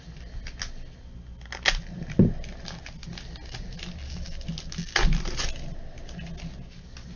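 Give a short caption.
Trading-card pack wrapper being torn open and crinkled in a few short rips.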